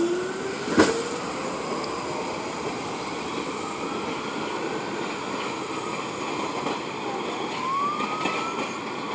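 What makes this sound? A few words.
siren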